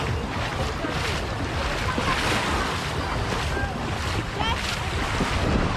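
Sea waves washing onto the beach with wind buffeting the microphone in a steady low rumble, and faint voices in the background.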